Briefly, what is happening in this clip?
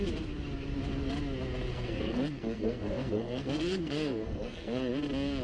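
Motocross bike engine ridden hard at race pace.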